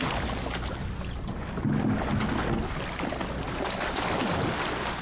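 Boat engine running steadily, with wind and water noise and scattered knocks; a few louder low thuds come about two seconds in.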